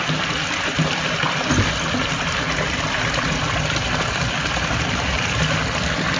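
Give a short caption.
Steady trickle of running water, as from the swimming pool beside the patio.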